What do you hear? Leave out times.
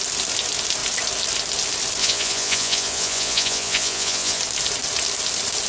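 Steady rain: an even hiss of falling water with many small individual drop ticks scattered through it.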